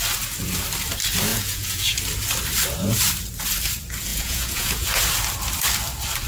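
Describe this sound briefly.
Cut white paper strips rustling and crinkling in irregular bursts as they are wound by hand around a paper pole.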